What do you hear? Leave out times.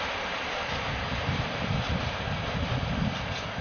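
Freight train wagons rolling steadily past: a continuous rush of wheel and rail noise.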